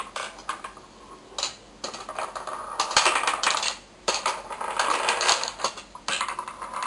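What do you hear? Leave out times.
Balls of a large wooden rolling ball clock rolling and clattering along its wooden tracks, a dense run of clicks and knocks as they tumble and strike the rails and each other.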